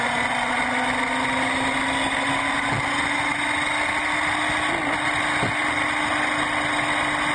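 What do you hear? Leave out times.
Motorcycle engine running at a steady cruise under loud wind and road rush.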